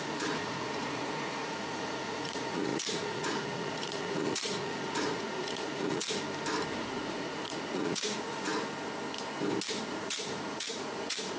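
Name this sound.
hair-removal laser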